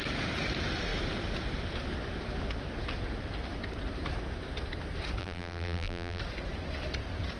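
Wind rumbling on the microphone over a steady wash of sea surf, with faint irregular clicks of footsteps on the paving stones.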